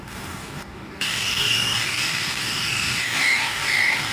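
Electric food chopper's motor starting about a second in and running at speed with a high whine, grinding raw Spanish mackerel fillet into paste. The pitch of the whine dips a couple of times as the load changes, and it cuts off at the end.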